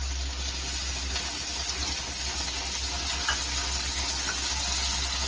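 Vegetables and freshly added sauces sizzling steadily in a hot kadhai, with a faint tap of the spatula about three and a half seconds in.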